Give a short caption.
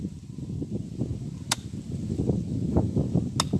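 Hoe chopping and scraping into a clay bank.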